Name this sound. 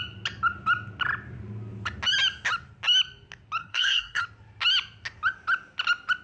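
cockatiel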